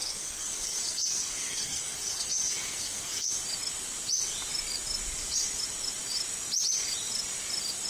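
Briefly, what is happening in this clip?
Outdoor insect chorus.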